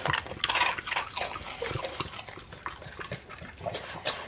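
French Bulldog crunching a crouton: a quick run of sharp crunches, loudest and busiest in the first second or so, then lighter chewing crunches.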